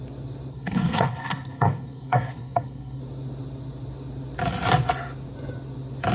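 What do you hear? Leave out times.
Chef's knife slicing a leek into rings and tapping a wooden cutting board, in short runs of quick cuts with pauses between, over a steady low hum.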